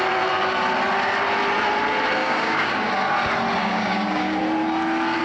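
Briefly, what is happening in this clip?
A field of stock cars racing on a short oval, several engines running at once, their pitch rising and falling as the cars brake into the turns and accelerate out.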